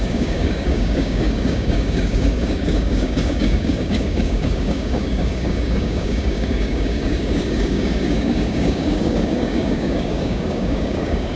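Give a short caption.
Freight cars of a Norfolk Southern manifest train rolling steadily past, steel wheels running on the rails; the sound is loud, even and mostly low-pitched.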